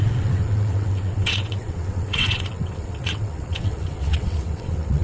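Hard plastic toy motorcycle being handled and turned over in the hands: a few short plastic clicks and scrapes, several of them bunched near the end, over a steady low hum.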